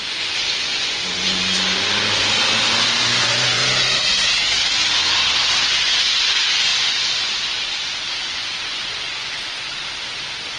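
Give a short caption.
Steady heavy rain falling.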